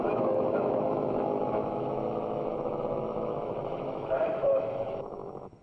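Engine noise of a group of motorcycles running steadily on an old film soundtrack, thin and band-limited, cutting off abruptly shortly before the end.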